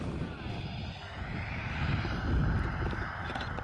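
Steady wind rushing over the camera microphone of a tandem skydiver under an open parachute canopy on final approach, swelling about two and a half seconds in. Faint voices near the end.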